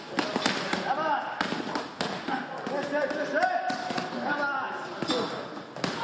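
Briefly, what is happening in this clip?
Boxing gloves smacking focus mitts in quick, irregular combinations, many sharp strikes throughout, with a voice talking over them.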